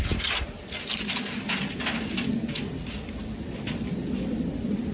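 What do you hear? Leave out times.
A dove cooing softly in the background.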